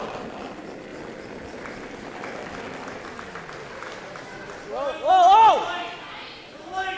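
Brooms sweeping hard on the ice in front of a sliding curling stone, a steady brushing. About five seconds in comes one loud, drawn-out shouted call from a player that rises and falls in pitch.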